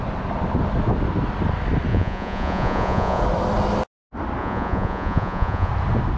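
Steady outdoor rushing and rumbling on the microphone, heaviest in the low end, broken by a brief cut to dead silence about three and a half seconds in.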